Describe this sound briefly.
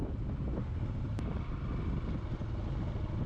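Motorcycle running at road speed, its engine a steady low drone under heavy wind noise on the microphone.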